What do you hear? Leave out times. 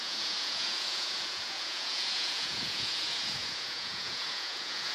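Steady hiss of outdoor noise on a wet street.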